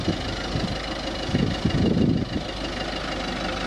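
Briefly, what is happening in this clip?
Citroën C4 hatchback driving slowly at low engine speed.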